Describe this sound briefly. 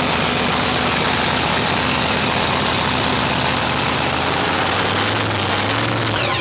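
A '57 Chevy Pro Mod drag car's engine running loud at idle through its side exhausts.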